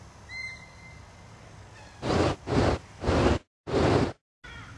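A bird giving four loud, harsh caws in quick succession, the last the longest. The sound drops out abruptly twice between the last calls.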